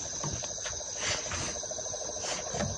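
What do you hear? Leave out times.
Night-time insect chorus: a steady high-pitched buzz, with a few faint knocks.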